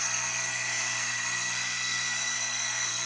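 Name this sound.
hydraulic pump motor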